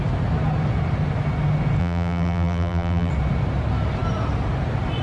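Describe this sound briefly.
Steady low outdoor background rumble, with a few short, faint high chirps over it.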